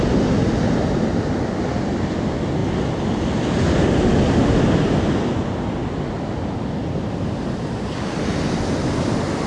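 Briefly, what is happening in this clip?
Ocean surf breaking and washing up a sand beach.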